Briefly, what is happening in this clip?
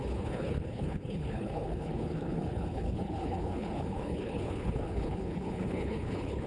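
Go-kart motor running at racing speed, heard from the driver's seat, its pitch rising and falling as the kart speeds up on the straights and slows for the corners.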